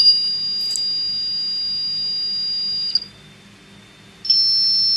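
Arduino-driven passive buzzer sounding a steady high-pitched square-wave tone, made by switching the pin on and off every few tens of microseconds. It cuts out about two and a half seconds in and comes back just over a second later at a slightly higher pitch, as the half-period is shortened to 90 microseconds. A faint click about half a second in.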